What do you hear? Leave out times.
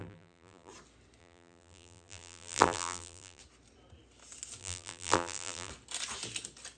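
Kitchen knife cutting an onion on a plastic cutting board: several sharp knocks of the blade striking the board, with rustling of papery onion skin between them.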